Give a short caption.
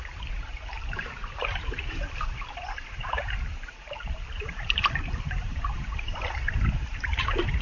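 River water lapping and gurgling around a small boat, with scattered faint light knocks and splashes.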